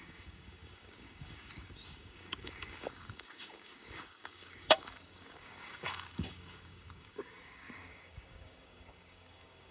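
Sharp handling clicks from a compound bow and release aid as the archer draws to full draw, the loudest click about four and a half seconds in and a smaller one a second and a half later. Light wind rumbles on the microphone, with faint bird chirps.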